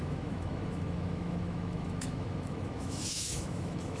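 Salt poured from a canister onto raw chicken in a pot, heard as one short hiss about three seconds in, over a steady low hum.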